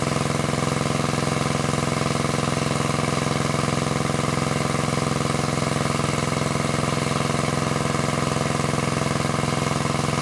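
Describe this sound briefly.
Engine of a high-capacity water pump running steadily at a constant speed.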